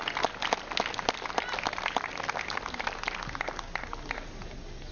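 Crowd applauding, a dense patter of clapping that thins out and dies away about four and a half seconds in.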